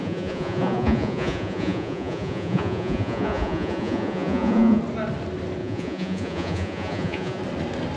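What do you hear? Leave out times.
Steady hum of large barn ventilation fans under the shuffling of a herd of Holstein steers milling about in a pen.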